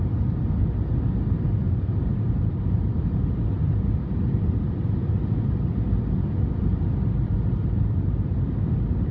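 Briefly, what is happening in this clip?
Steady cabin noise heard from a window seat over the wing of an Airbus A320 in flight: a low, even rumble of the jet engines and the air rushing past the fuselage, unchanging throughout.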